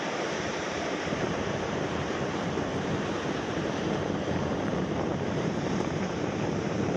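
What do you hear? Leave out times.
Surf breaking and washing up a sandy beach, with a strong wind buffeting the microphone.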